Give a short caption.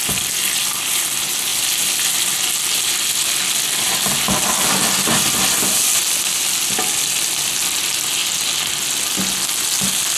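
Boiled potato chunks sizzling steadily in hot oil and foaming butter in a frying pan, with a few soft knocks and scrapes as a slotted spatula turns them.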